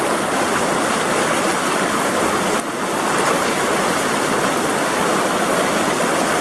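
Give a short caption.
River rapids.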